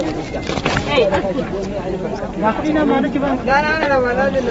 Drinking tea in ed-Damazin. Almost everywhere you can drink tea on the streets of Sudan. Black tea or, like here, kirkede (hibiscus), hot or cold. Healthy and delicious.
ولاية النيل الأزرق, السودان al-Sūdān, 14 April 1987